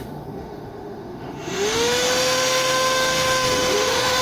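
Inverter cooling fans starting up. A whirring hiss comes in just under two seconds in, with a tone that rises and then holds steady. A second fan's tone rises and joins it near the end.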